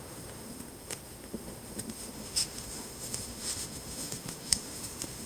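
Knitting needles clicking and tapping lightly as stitches are worked by hand: irregular faint ticks, the sharpest one about four and a half seconds in.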